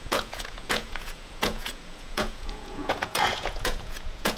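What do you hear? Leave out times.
Large knife slicing the spiky rind off a raw jackfruit.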